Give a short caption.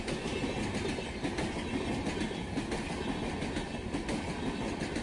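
Dhauli Superfast Express passenger train passing close by at speed.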